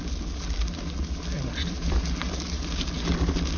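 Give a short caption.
Steady low rumble of wind buffeting the microphone, mixed with rolling noise, while riding an e-bike.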